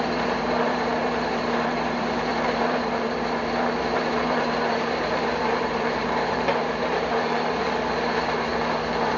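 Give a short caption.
Klutch horizontal metal-cutting band saw starting up and running steadily, its blade cutting down through a stack of metal armor plates clamped in the vise.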